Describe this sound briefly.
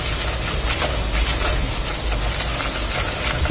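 Flour toasting in melted butter and oil in a stainless steel pot, sizzling faintly as a silicone spatula stirs it, with a few light scrapes and ticks against the pot.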